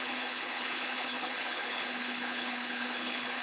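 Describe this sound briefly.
Ridgid 300 power drive running steadily, turning 2-inch steel pipe while the pipe cutter's wheel is fed in by hand: a constant motor hum with one steady tone.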